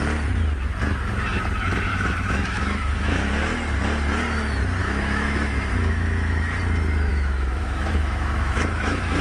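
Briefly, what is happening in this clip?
Can-Am Renegade 1000 XMR ATV's Rotax V-twin engine running under way on a dirt trail, its pitch rising and falling as the throttle changes, over a heavy low rumble.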